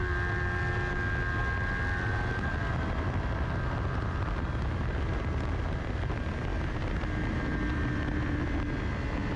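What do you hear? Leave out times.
2020 Kawasaki Ninja 400's parallel-twin engine heard onboard at racing speed, revs climbing and dropping through the corners and gear changes, over heavy wind noise.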